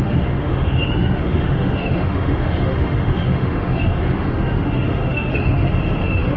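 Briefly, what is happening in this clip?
Amtrak Superliner passenger cars rolling slowly past at close range: a steady low rumble of wheels on rail.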